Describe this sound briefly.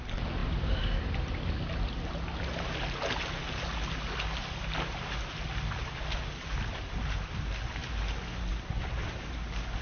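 Swimming-pool water sloshing and splashing against a camera held at the water's surface, over a low rumble of wind and handling on the microphone.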